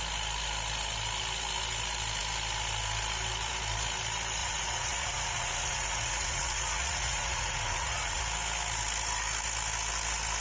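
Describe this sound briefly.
Distant farm tractor engine running steadily while pulling a plow through dry soil.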